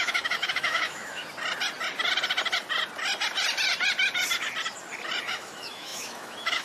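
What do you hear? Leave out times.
Acorn woodpeckers calling.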